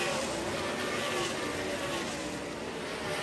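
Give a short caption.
A field of 410 sprint cars racing on a dirt oval, their 410-cubic-inch methanol V8 engines at high revs.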